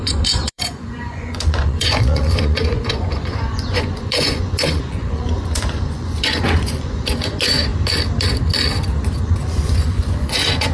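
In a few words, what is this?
nuts and washers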